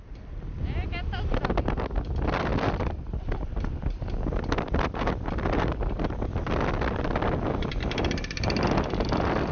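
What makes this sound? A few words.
wind noise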